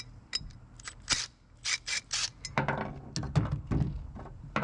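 Cordless impact driver backing the spring-loaded relief-valve plug out of an old LS oil pump housing. Sharp, irregular metal clicks and clinks come from the driver, plug and cast pump body being handled, then a heavier clatter about three seconds in as the tool and parts are set down on the truck tailgate.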